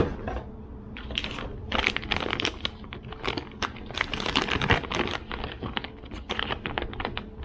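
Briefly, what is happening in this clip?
Plastic fishing-lure packaging, soft-plastic bait bags and blister packs, crinkling and clicking as it is handled.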